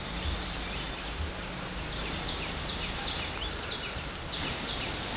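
Forest ambience: a bird calling with repeated short rising whistled notes, over bouts of high insect buzzing that start and stop every second or two, and a low steady rumble.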